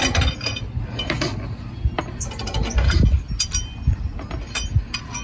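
Scattered metallic clinks, knocks and rattles of a cross lug wrench spun on the wheel's lug nuts, unthreading them.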